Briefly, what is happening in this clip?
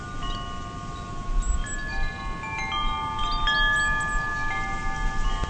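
Wind chimes stirred by the wind, struck at irregular moments.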